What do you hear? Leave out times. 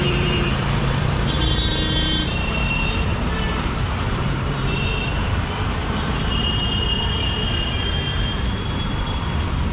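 Heavy road traffic, engines running, with vehicle horns honking again and again, often several at once.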